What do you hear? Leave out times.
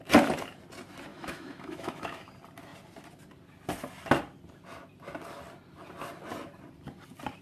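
A cardboard collector's box and its inner packaging being handled and unpacked: rustling and scraping of card and paper, crinkling of a clear plastic tray, and many small clicks.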